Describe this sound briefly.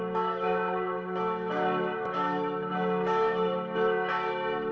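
Church bells ringing.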